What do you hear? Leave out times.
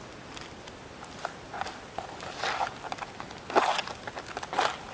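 Hands stirring a pile of cashew worm larvae on a large fresh leaf: a string of short, irregular rustles and crinkles of the leaf, faint.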